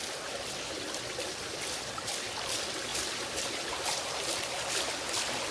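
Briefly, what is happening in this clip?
A water fountain bubbling up in a stone basin.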